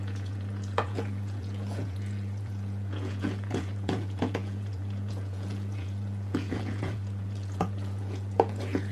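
Tongs and a spatula tossing creamy fettuccine in a stainless steel sauté pan: wet stirring of sauce and pasta, with scattered clicks and knocks of the utensils against the pan, the sharpest about eight and a half seconds in. A steady low hum runs underneath.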